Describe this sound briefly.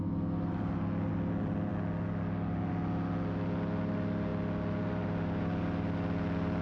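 An engine running steadily at constant speed.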